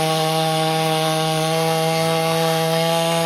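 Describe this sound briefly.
Stihl 038-clone two-stroke chainsaw running hard while ripping lengthwise through a beam of dry, tough timber: a steady high engine note with the chain cutting wood.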